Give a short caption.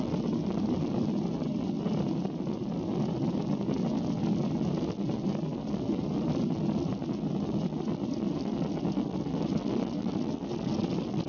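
Jet airliner heard from inside the cabin as it rolls along the runway for takeoff: a loud, steady, deep rumble of engines and wheels that keeps the same pitch throughout.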